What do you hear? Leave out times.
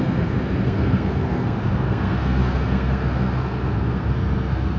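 Fixed-wing aircraft engines running close by: a loud, steady drone with a low hum under it.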